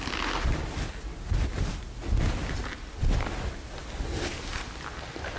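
Four soft, low thumps about 0.8 seconds apart in the first half, over quiet room tone.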